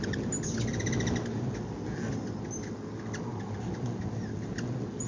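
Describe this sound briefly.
A crowd of hummingbirds around a feeder: a steady low hum of wings.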